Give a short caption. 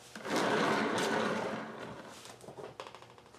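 Paint-pouring spinner turned by hand under a heavy canvas board.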